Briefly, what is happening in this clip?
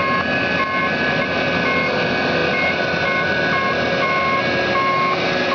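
Tractor engine running steadily with the hydraulically driven flail mower head of an Orsi Royal 550 reach-arm hedge and verge mower working in roadside reeds.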